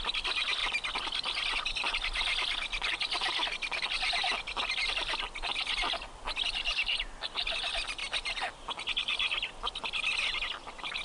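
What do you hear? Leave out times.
Dense, high bird chirping that goes on almost without pause.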